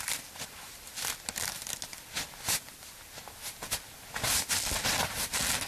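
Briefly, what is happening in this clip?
Footsteps through short meadow grass, coming closer.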